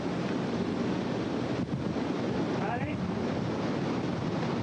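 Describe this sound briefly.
Wind rushing over a camcorder microphone in a steady roar.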